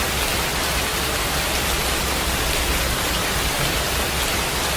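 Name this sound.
rain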